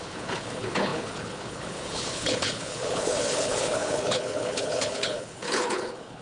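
Stir-frying in a wok: a metal spatula knocks and scrapes against the pan over the sizzle of frying food. It stops about six seconds in.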